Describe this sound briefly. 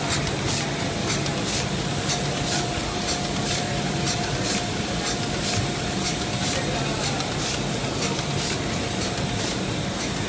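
Ding Shung FM-1050 film laminating machine running.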